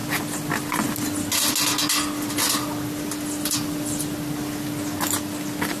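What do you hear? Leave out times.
Light handling sounds of work on a steel-angle frame: scattered clicks and taps with two short clusters of scraping rustles, over a faint steady hum.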